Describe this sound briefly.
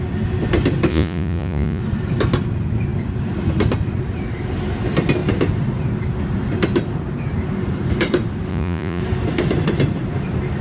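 CSX double-stack intermodal freight cars rolling past: a continuous rumble of steel wheels on rail.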